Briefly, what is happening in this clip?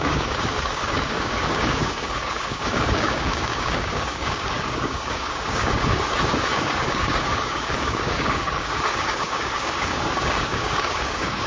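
Passenger train running along the line, heard from on board: a steady rumble of wheels on rails with scattered clicks over the rail joints and a steady high whine throughout.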